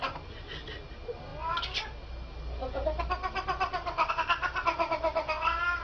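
Cat yowling while being held up and jostled in a man's hands. A short rising call comes about one and a half seconds in, then a long wavering yowl for about three seconds that rises and falls in pitch, with a fast stuttering pulse running through it.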